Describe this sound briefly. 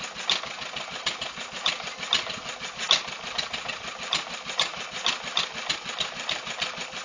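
Wolseley WD8 stationary engine running steadily with a quick, even firing beat.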